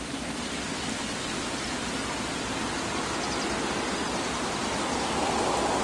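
Steady outdoor background hiss, swelling slightly about four and a half to five and a half seconds in.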